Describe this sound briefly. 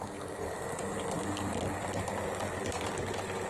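OO gauge Oxford Rail GER N7 tank locomotive model running, its small electric motor whirring with rapid clicking from the wheels on the track. A few sharp clicks come early.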